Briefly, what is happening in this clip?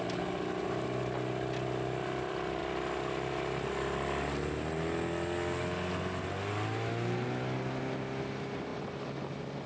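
A few knocks.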